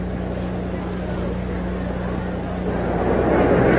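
Steady low electrical hum and hiss of an old film soundtrack, with a faint wash of noise swelling near the end.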